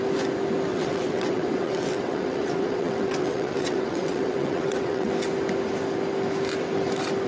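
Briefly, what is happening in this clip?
A metal spatula scraping and tapping irregularly on the frozen steel pan of an ice cream roll machine as it spreads the ice cream mixture flat, over the machine's steady hum.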